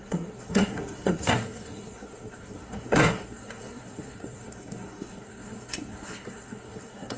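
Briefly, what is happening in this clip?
Metal spoon scraping and knocking against a metal cooking pot as curry is scraped out of it.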